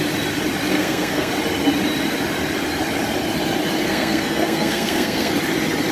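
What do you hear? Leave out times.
Container freight train's wagons rolling past at speed: a steady rumble and rattle of wheels on the rails, with a faint squeal of wheels.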